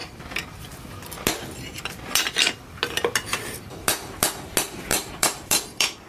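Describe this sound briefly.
Hand hammer striking a forged steel cleaver blade on a small steel post anvil.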